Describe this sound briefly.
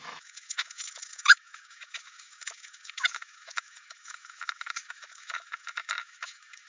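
Polishing cloth rubbing and squeaking against a polished aluminium motorcycle wheel hub as it is buffed by hand, in many short strokes.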